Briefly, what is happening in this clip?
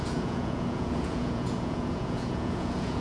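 Steady mechanical noise and hum of commercial laundromat washers and dryers running.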